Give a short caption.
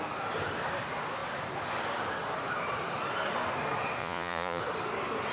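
A pack of electric modified-class 1:10 RC off-road buggies racing on an indoor track. Several high motor whines overlap, rising and falling as the cars speed up and brake, over a steady rush of tyres on the track.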